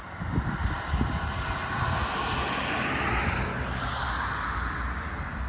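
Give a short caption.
Diesel train passing by.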